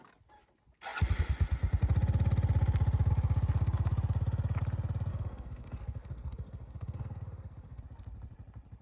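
A small motorcycle engine starts abruptly about half a second in and runs with rapid, even exhaust pulses as it pulls away, then drops in level about halfway through and fades as the bike rides off.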